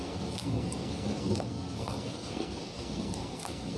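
Heavy rain falling steadily, with a low rumble underneath, and a handful of sharp crunches as a crispy cracker is bitten and chewed close to the microphone.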